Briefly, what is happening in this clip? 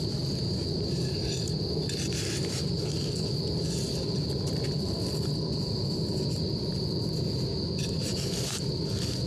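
A steady high chirring of insects, one unbroken note throughout.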